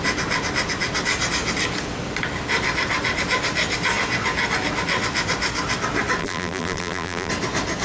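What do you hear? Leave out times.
Nut slotting file rasping back and forth in a slot of a cow-bone guitar nut.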